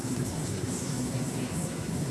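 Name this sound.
chirping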